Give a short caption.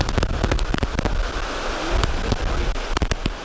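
Heavy rushing water from the Låtefossen waterfall.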